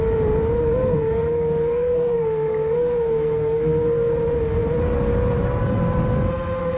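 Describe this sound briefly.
FPV drone motors and propellers in flight: a steady high whine that wavers slightly in pitch with the throttle, over rushing wind noise.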